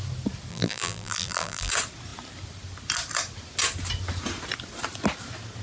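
Handling noise from a tablet held up against a ceiling fan: a string of irregular clicks and taps, with one sharp click about five seconds in, over a low steady hum.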